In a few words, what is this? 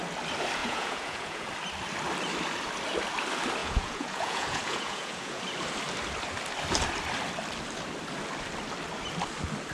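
sea waves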